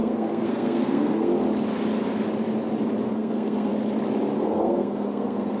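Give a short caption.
Racing powerboats' Holden 253 4.2-litre V8 engines running on a warm-up lap, a steady engine drone with the pitch rising several times as the boats are revved.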